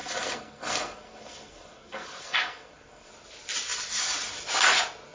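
Large sheets of painting paper being lifted, slid across the table and laid down, rustling in short bursts, with a louder knock or snap about five seconds in.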